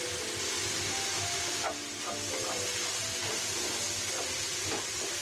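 Chicken and shimeji mushrooms sizzling hard in a stainless steel wok as they are stirred with a wooden spatula, with a few knocks of the spatula against the pan. The sizzle eases a little about one and a half seconds in.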